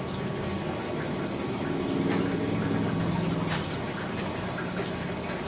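Steady running and trickling water from a saltwater aquarium's circulation, with a low hum that swells from about one and a half to three and a half seconds in.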